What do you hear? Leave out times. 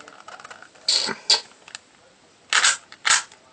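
3x3 Rubik's cube being turned by hand.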